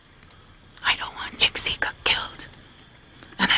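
Hushed, whispered speech: a short whispered phrase about a second in and another starting near the end, with near quiet between.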